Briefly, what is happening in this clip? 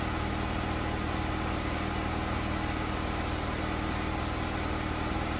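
2010 Nissan Sentra's four-cylinder engine idling steadily, with the newly replaced heater blower motor running.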